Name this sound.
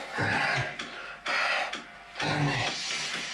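breathing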